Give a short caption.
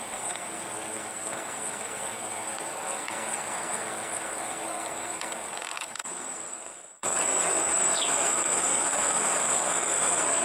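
Insects buzzing at one steady high pitch over an even background hiss, with a few sharp clicks.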